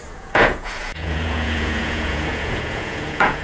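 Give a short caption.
Wooden strips being handled and laid on a metal-topped workbench.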